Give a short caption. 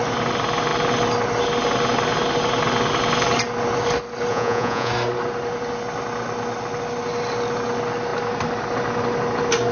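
Bridgeport milling machine spindle running with a steady whine while a drill is fed into angle iron.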